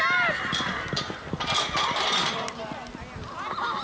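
A horse galloping a pole-bending run on arena dirt, its hoofbeats faint under a high, wavering call right at the start. Voices call out about two seconds in and again near the end.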